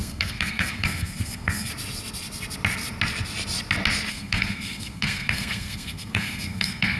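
Chalk writing on a blackboard: irregular sharp taps and light scratches as letters are chalked out.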